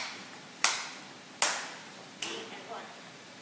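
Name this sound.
dance steps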